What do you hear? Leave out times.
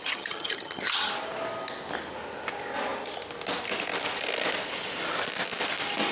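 Irregular crinkling, scraping and sharp clicks of materials being handled and moved around, in a small room.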